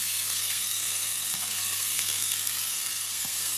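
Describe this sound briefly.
Chef's knife cutting raw chicken breast fillet into cubes on a plastic cutting board, the blade tapping the board at irregular moments.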